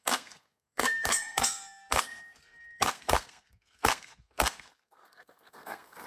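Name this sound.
gunshots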